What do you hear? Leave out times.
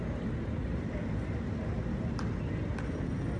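Steady city street traffic rumble.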